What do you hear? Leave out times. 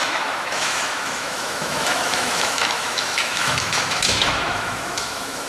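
Ice hockey play in an arena: scattered sharp clacks of sticks and puck.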